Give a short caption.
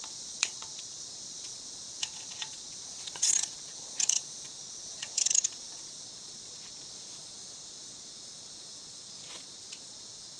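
Socket ratchet clicking in short bursts as the sump bolts of a Briggs & Stratton mower engine are run down.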